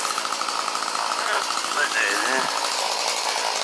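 A small engine running steadily with a fast, even pulse in the background.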